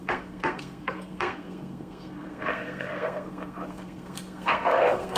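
Spoon and fork clicking and scraping on plates, a string of sharp taps, then a paper towel rustling loudly as it is handled near the end.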